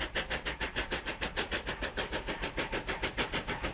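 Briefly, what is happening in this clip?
Steam locomotive hauling a train, its exhaust chuffing in a rapid, even beat that grows steadily louder as it comes closer.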